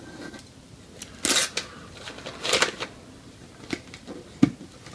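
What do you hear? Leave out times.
Packing material rustling, crinkling and tearing as a can is unwrapped from a parcel, in irregular bursts.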